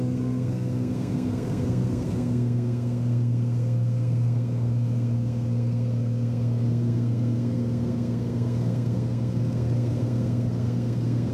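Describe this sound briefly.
Cessna 206's six-cylinder piston engine and propeller at takeoff power, heard from inside the cabin as a loud, steady drone through the takeoff roll and climb-out.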